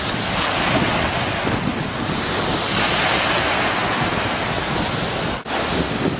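Ocean surf washing ashore with wind buffeting the microphone, a steady loud rush that cuts out for an instant near the end.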